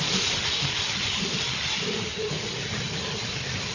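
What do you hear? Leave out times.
Angle grinder fitted with a sanding disc, running as it sands pine wood with a continuous hiss.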